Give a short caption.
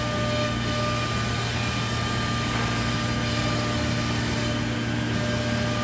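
Steady machine drone from a Biesse CNC router running with its dust extraction: a strong low hum under a few steady higher tones.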